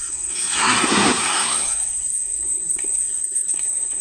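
Weighted cast net landing on the water: a short splashy rush beginning a little under a second in and dying away over about a second.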